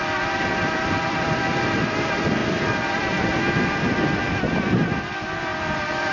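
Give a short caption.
Quadcopter drone's propellers buzzing in a steady whine made of several tones at once.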